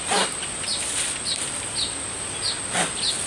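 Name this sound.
bird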